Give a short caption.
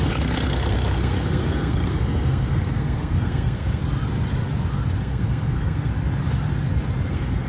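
Battery-powered plastic toy train running around a plastic oval track, its small motor and wheels clicking along, over a steady low rumble.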